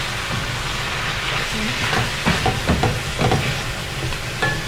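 Ground beef and vegetables sizzling in a stainless steel skillet as chicken broth deglazes the hot pan, noisy, while a wooden spoon stirs and scrapes the bottom in several quick strokes about two seconds in.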